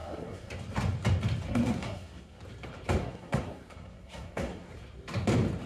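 Foam-padded LARP swords and clubs hitting shields and bodies in a sparring bout: a quick, irregular series of dull thuds and knocks, with the loudest hit near the end.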